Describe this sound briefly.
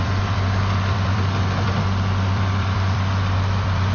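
John Deere 4640's 7.6-litre turbocharged six-cylinder diesel running steadily under load while pulling a working manure spreader.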